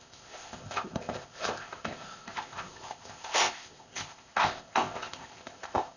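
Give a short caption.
Baseball cards being handled and sorted on a table: a string of sharp clicks, snaps and light rustles, irregular.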